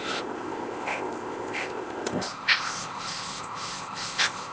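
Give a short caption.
Rubbing and scraping with scattered sharp clicks and knocks as a round mirror frame is handled on a workbench, its glass taken out, and the bench top brushed by hand.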